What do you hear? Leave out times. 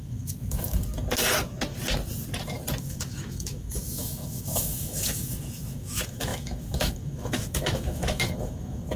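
Paper being cut on a Fiskars paper trimmer and handled on a tabletop: scattered sharp clicks and taps with short rustling slides of paper.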